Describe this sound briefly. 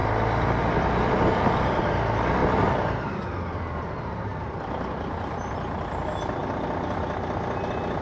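Detroit Diesel Series 60 diesel engine of an MCI D4000 coach, heard from the rear of the bus, running steadily at idle for about half the time.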